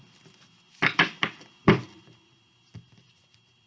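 Tarot cards being handled: a quick run of taps and knocks about a second in, then one louder knock, and a faint knock near the end.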